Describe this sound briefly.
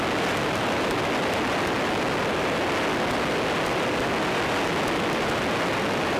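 Ultralight trike (motorized hang glider) in flight: its engine and propeller running steadily, mixed with wind rushing over the microphone, loud and unchanging.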